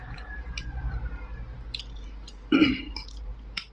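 A person chewing a mouthful of spicy noodles, with scattered small mouth and fork clicks. There is a short burp just under three seconds in.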